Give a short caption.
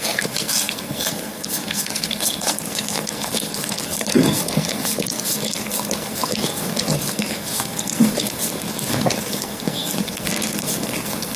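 Dogs licking, biting and chewing a frozen watermelon popsicle.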